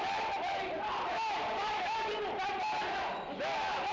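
Ringside crowd at a kickboxing bout shouting at the fighters, many men yelling at once, very loud and overlapping.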